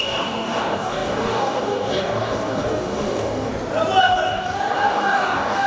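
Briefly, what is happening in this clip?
Unclear shouting voices echoing in a large sports hall, from coaches and spectators.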